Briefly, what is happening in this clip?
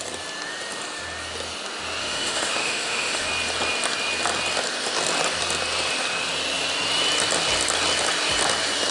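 Electric hand mixer running, its twin beaters creaming butter and sugar for cookie dough in a glass bowl. A steady high motor whine, rising slightly in pitch, runs over a fast ticking rattle, and the sound grows louder as it goes on.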